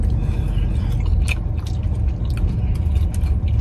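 A person biting into and chewing a slice of pizza, with small scattered mouth clicks and crunches, over a steady low rumble in the car's cabin.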